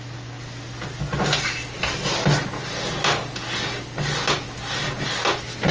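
A cardstock strip being folded and creased by hand on a tabletop: paper rustling, with several sharp taps and clicks as it is pressed flat.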